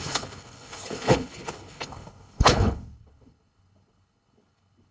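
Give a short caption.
Suzuki light truck heard from inside the cab.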